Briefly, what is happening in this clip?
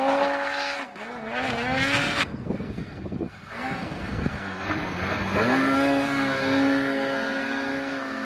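Snowmobile engine revving up and down again and again as the sled ploughs through deep powder snow.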